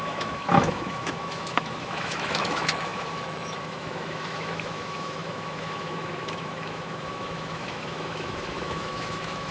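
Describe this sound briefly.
Boat engine running steadily at low speed with a constant hum, and wind noise on the microphone.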